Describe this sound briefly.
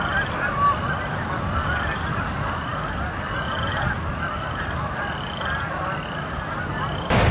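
A flock of Canada geese calling over a low wind rumble.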